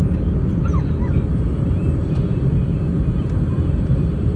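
Steady low rumble of cabin noise inside an Airbus A320 in flight, from the engines and air rushing past the fuselage. A few faint, brief high squeaks sound over it about a second in.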